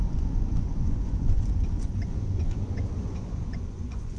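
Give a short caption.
Low rumble of a moving vehicle heard from inside the cabin.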